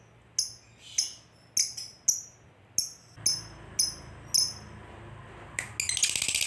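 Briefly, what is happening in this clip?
Lovebird calling.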